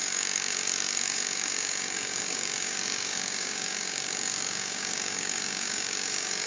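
Cordless Milwaukee SDS Max rotary hammer driving a 5/8-inch ground rod into the ground: a steady, rapid mechanical hammering. The rod is deep in hard dirt and goes in only slowly.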